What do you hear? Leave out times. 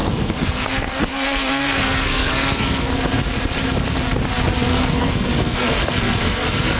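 Multirotor drone's motors and propellers buzzing steadily, picked up by the camera mounted on it, with heavy wind rushing over the microphone.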